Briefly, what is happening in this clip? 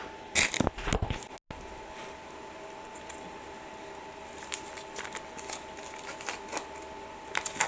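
Food-preparation handling sounds: scattered clicks and taps of a bowl, utensils and a sauce sachet being torn open and squeezed, over a steady hum.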